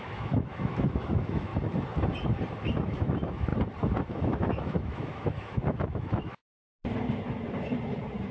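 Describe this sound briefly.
Passenger train running, heard from a coach: wheels clattering over the rails under a constant rushing noise. The sound is broken by a few abrupt cuts, and the short last clips are steadier, with a few held tones.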